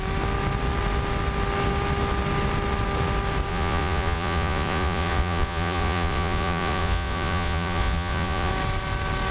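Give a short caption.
Electric motor and pusher propeller of an AXN Floater-Jet RC foam plane running steadily in flight, a steady whine heard from a camera on the plane over heavy wind rush.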